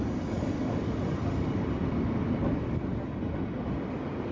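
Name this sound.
electric train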